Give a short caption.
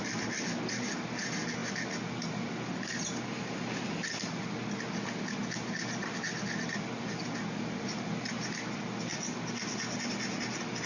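Small scissors snipping and scraping at a thin wire: a faint, continuous run of fine scratches and ticks.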